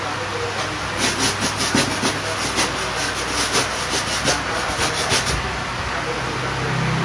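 Quick scratchy strokes of a drawing or painting tool rubbing on a canvas, several a second for about four seconds, then stopping. A low hum swells near the end.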